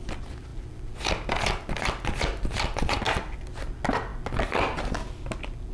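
A tarot deck shuffled by hand: a quick run of papery card flicks and slaps lasting about four seconds, loudest near its end.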